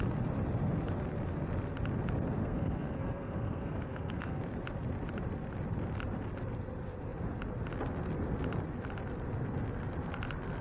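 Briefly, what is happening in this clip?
Wind buffeting the microphone and road rumble from a bicycle in motion, with frequent small clicks and rattles scattered throughout.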